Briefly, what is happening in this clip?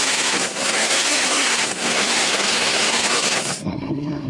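Angle grinder with an abrasive cut-off disc cutting through steel.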